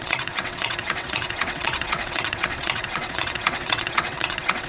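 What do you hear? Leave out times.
Permanent magnet shuttling back and forth through two square-wave-driven electromagnet coils, clicking in a fast, even rhythm as it is thrown from one coil to the other, over a faint steady hum.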